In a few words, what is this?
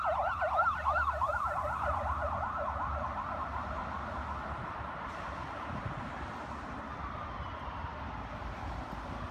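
siren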